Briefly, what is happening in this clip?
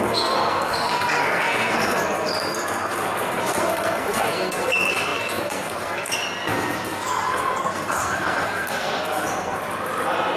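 Table tennis balls clicking on tables and bats from games at other tables, many short irregular pings echoing in a large sports hall under steady background chatter.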